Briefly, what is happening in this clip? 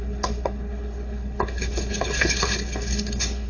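A glass clamp-lid jar clinking and knocking as it is handled and opened.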